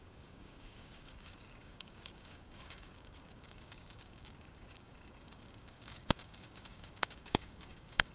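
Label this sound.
dog collar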